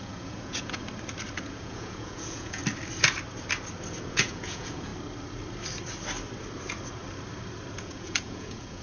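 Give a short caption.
Light, scattered plastic clicks and taps as N gauge model train cars are handled and lifted out of their plastic storage tray.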